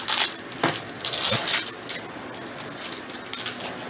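Foil wrapper of a trading-card pack crinkling and tearing as it is opened by hand, with several sharp crackles in the first two seconds, then quieter.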